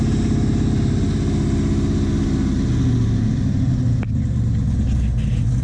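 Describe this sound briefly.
Cammed 5.3-litre LS V8 in a Chevrolet S10 running through a custom exhaust.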